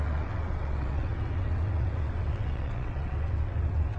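Steady low rumble of city traffic with a constant low hum underneath.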